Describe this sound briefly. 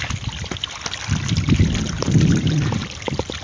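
Thin trickle of water spilling and dripping over the rocks of a small waterfall with little water in it: a steady splashy patter of fine drops.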